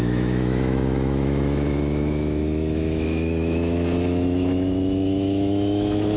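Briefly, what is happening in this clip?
Sport motorcycle engine heard from the rider's seat over wind and road rush. It holds a steady note at cruising speed.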